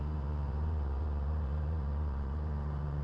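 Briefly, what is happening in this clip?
A vehicle engine running steadily with a low hum, its pitch stepping up a couple of times early on and shifting slightly later.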